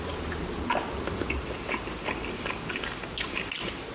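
Chewing and biting into chicken wings: wet mouth clicks and smacks, with a few louder crackles about a second in and again near the end.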